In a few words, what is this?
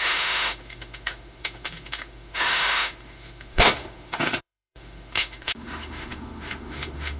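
aerosol can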